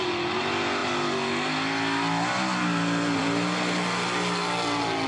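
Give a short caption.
Mud truck's engine running hard at high revs as it churns through a mud pit, its pitch wavering up and down as the tyres bite and spin, over the hiss of spraying mud and water.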